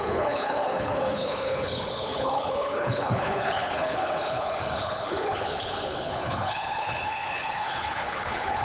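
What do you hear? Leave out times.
Indoor basketball game: a ball bounced on the hardwood court, short sneaker squeaks during the run of play, and a steady hubbub of indistinct voices, all echoing in the gym.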